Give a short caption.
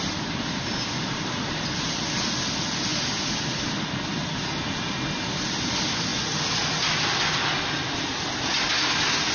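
Sidel SBO 10 rotary stretch blow moulding machine running: a steady machine noise under a constant hiss of compressed air.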